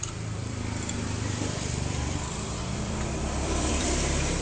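A passing road vehicle's engine, a low rumble that swells to its loudest about four seconds in and then begins to fade. A couple of faint metallic clicks from small parts being handled come near the start.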